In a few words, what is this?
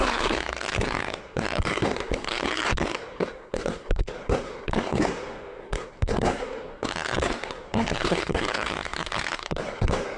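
firework cake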